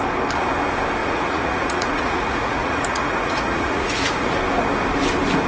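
A few faint, scattered clicks of a computer mouse as the laptop is being shut down, over a steady low room hiss.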